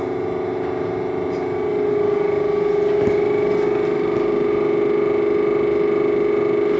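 Steady mechanical hum with a fine flutter, growing louder about two seconds in, with a faint click a little after.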